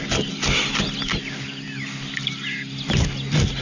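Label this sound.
fish scaling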